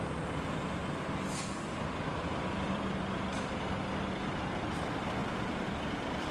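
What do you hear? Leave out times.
Heavy trucks' diesel engines running steadily, with a few short air-brake hisses.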